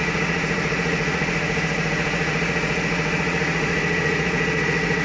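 Hot-melt adhesive paper tube labeling machine running: a steady mechanical hum with a fast, even pulsing and a thin, steady high whine.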